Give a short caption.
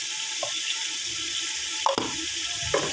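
Tomato masala with oil sizzling and bubbling in a metal pot, a steady hiss.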